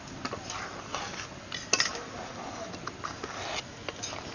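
A spoon stirring milk that has just split into chhana curds and whey in a kadai: soft swishes with scattered clinks against the pan, one sharper clink about two seconds in.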